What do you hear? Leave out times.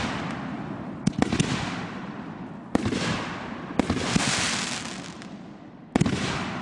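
Consumer aerial fireworks going off overhead.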